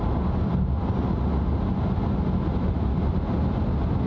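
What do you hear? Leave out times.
Steady road and wind noise inside the cabin of a Tesla Model 3 Performance electric car driving at speed, mostly a low tyre rumble with no engine note.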